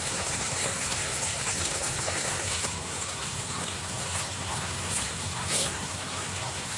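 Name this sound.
trickling water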